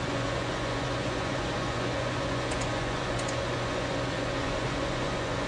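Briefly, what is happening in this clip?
Steady whir of a running desktop computer's cooling fans.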